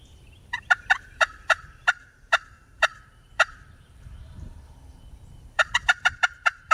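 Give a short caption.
Wild turkey gobbler gobbling.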